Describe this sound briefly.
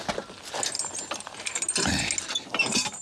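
Metal harness hardware, trace chains and hooks, jangling and clinking in a run of irregular clicks as a draft horse team's traces are unhooked from the singletrees of a wooden sled.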